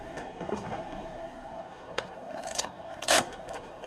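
Handling noises: a few soft clicks and two short rustling scrapes, the louder one about three seconds in, over a faint steady hum.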